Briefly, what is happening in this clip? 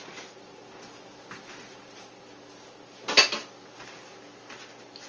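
Metal spoon scraping and clinking against a stainless steel food mill and saucepan, clearing the last of the apple pulp out of the mill.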